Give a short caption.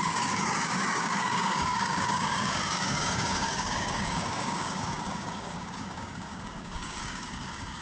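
A 7¼-inch gauge De Winton vertical-boiler miniature steam locomotive running along its track.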